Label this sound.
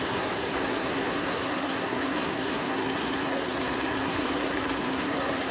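diesel engine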